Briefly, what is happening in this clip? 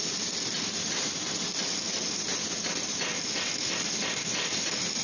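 Submerged arc welding in progress: a steady, loud hiss from the welding head running along the flux-covered seam, with light crackling.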